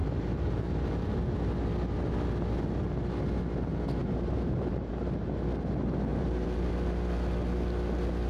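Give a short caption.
Speedboat engine running steadily at speed, a constant low drone, with wind buffeting the microphone.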